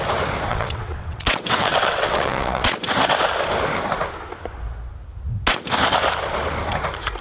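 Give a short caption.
AR-style semi-automatic shotgun firing .410-bore (36-gauge) shells.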